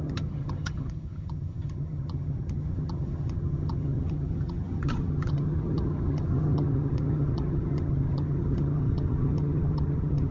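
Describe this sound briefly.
Interior sound of a 2019 Volkswagen Polo's 1.0-litre three-cylinder petrol engine and low road rumble while driving.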